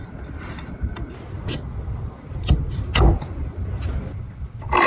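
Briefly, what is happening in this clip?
Hands assembling a plastic tire mold: plastic parts knocking together, and steel bolts, washers and wing nuts clinking as they are dropped on and handled. The result is a series of irregular clicks and taps.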